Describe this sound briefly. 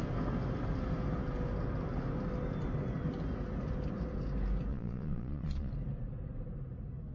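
Inside the cabin of a 2015 electric Smart car on the move.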